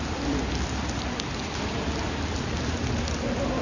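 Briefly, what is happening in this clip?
Steady rain falling, an even hiss with scattered sharp ticks of individual raindrops.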